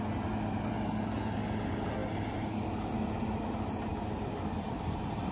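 Heavy diesel engines of a Komatsu excavator and a Komatsu HD465 haul truck running steadily, with an even low hum.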